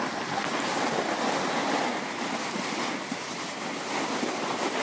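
Steady, grainy scraping of edges sliding over packed, groomed snow as the camera-holder glides down the slope, with a single sharp click about half a second in.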